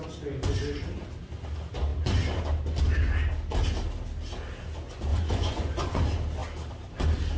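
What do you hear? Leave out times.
Boxers sparring: gloved punches landing with dull thuds and slaps at irregular intervals, a few sharper hits standing out.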